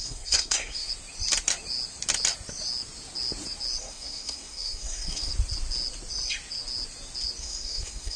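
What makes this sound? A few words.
insect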